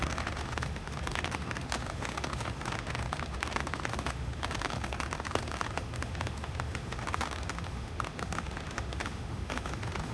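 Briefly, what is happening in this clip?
Steady rain, a dense crackling patter of close drops over a low rumble.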